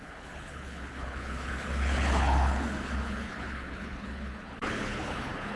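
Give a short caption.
Road traffic on a town street: vehicles driving past.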